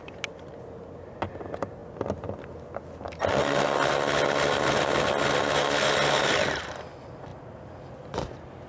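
A power driver with a T20 Torx socket on an extension runs for about three seconds, spinning out a roof-panel bolt, and winds down as it stops. Light clicks and taps of handling the tool and bolts come before it and a single tap after it.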